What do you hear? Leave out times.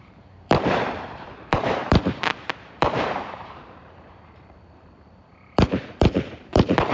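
Multi-shot aerial firework cake firing shot after shot.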